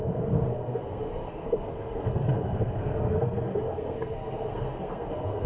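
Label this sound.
scuba regulator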